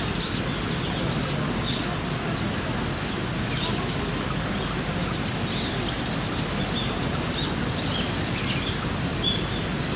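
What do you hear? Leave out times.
Steady outdoor background hum with small birds chirping now and then, in short high calls.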